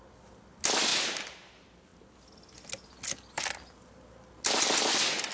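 Half-scale M2 Browning replica machine gun in .22 Magnum firing on full auto. It fires a short burst about half a second in, a few sharp single reports, then another short burst near the end. The halting fire is something the shooters put down to a broken firing pin safety, which also let a round fire out of battery.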